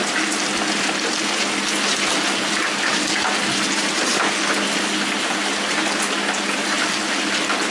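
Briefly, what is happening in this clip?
Steady rain falling, with many separate drops clicking sharply on hard surfaces close by, over a faint steady low hum.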